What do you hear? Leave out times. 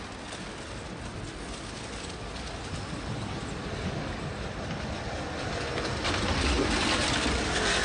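A motor vehicle passes close by.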